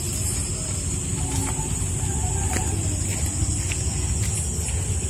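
Outdoor ambience: a steady high-pitched drone of insects over a low rumble, with scattered faint clicks.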